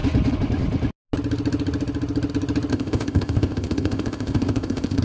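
Small boat engine running steadily with a fast, even putter, cut off for a split second about a second in.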